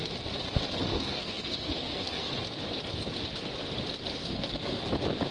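Heavy tropical-storm rain pouring steadily in strong wind, with one sharp knock just under half a second in.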